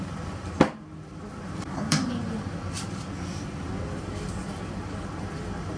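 Two sharp knocks, about a second and one and a half seconds in, over a steady low room hum, from a batter-coated wire whisk handled over a ceramic mixing bowl of brownie batter.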